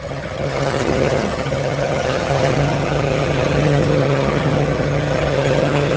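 Motorcycle engine running steadily with road and wind noise, getting a little louder about half a second in.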